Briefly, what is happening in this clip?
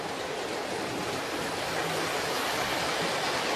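00 gauge model trains running on the layout.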